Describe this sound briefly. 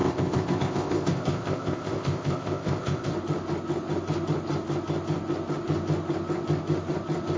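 CNY E900 computerized embroidery machine stitching a test design: a steady, rapid needle rhythm under a motor whine.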